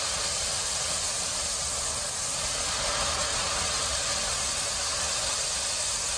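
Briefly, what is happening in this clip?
A firework spraying a column of sparks.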